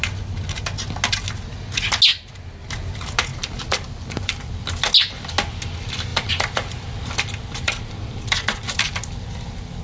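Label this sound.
mockingbird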